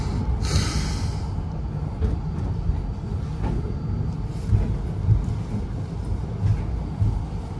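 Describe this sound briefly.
Kraków tram running along its rails, heard from inside the car.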